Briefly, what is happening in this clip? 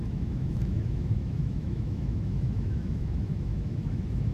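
Jet airliner cabin noise heard from a window seat: a steady low rumble of engines and rushing air during the approach to land.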